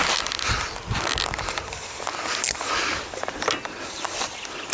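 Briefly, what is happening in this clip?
Rustling with scattered knocks and scrapes, with no engine running.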